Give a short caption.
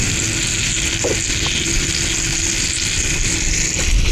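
Flour-coated chicken legs frying in a cast iron skillet on a propane camp stove: a steady, even sizzle.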